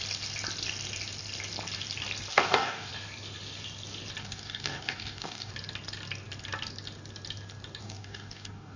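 Dried chilli rings, soaked in water beforehand, sizzling and crackling in hot frying oil as they are stirred with a metal skimmer. The sizzle dies down toward the end. A couple of sharp metal clinks come about two and a half seconds in.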